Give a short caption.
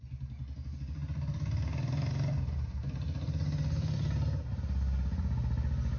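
A Royal Enfield Classic 350 Reborn's single-cylinder engine running loud through a straight pipe, with the catalytic converter removed, as the motorcycle is ridden.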